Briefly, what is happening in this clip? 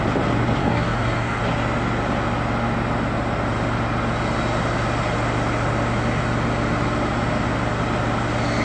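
Steady low drone of heavy machinery engines running.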